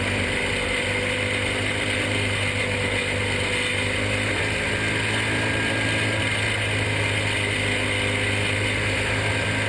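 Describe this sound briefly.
A small caged race car's engine running at racing speed, heard from on board.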